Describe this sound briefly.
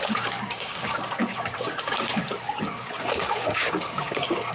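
Water lapping and slapping irregularly against the hull of a small fishing boat, in many short uneven splashes.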